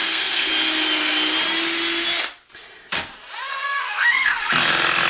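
Power drill driving screws through a door jamb into the framing: one steady run of about three seconds, then a pause, a short whine that rises in pitch, and another loud run near the end.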